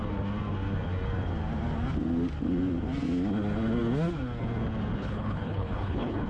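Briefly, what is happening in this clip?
Dirt bike engine under way on a rough trail, its pitch rising and falling again and again as the throttle is opened and closed, with a few sharp knocks from bumps.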